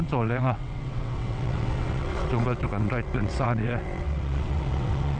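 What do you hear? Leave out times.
Yamaha sport motorcycle engine running steadily while riding.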